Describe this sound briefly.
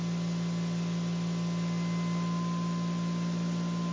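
Electric prime mover and ReGenX generator prototype running steadily at about 3,450 RPM, a constant, even hum. The generator has just been taken off load, so the set is spinning back up to its no-load speed.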